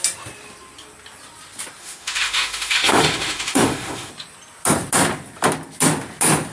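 Hammer blows on a wooden wall panel during house carpentry: about eight sharp strikes at an uneven pace, starting around two and a half seconds in.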